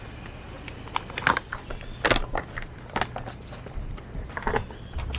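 Scattered clicks, knocks and rustling as coffee-making things are handled: a paper coffee packet, a filter and a thermos. A steady low hum runs underneath.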